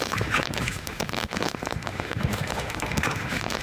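A run of quick, irregular taps and splashes as a small fish is pulled from the sea on a handline and swung aboard a wooden outrigger boat.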